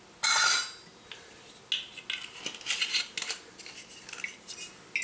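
A sharp metallic clatter of kitchenware about half a second in, then a run of small clicks and scrapes as a screw cap is twisted back onto a glass wine bottle.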